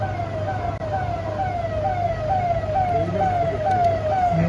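Vehicle siren sounding a fast repeating yelp: a pitched tone that falls in pitch about twice a second.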